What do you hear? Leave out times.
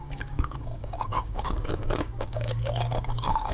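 Ice cubes being bitten and chewed close to the microphone.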